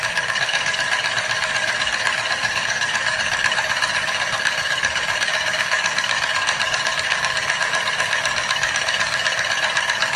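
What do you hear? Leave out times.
Homemade steam turbine, a CD wheel driven by a steam jet from a candle-heated soda-can boiler, spinning with a steady, rapid mechanical whir and rattle.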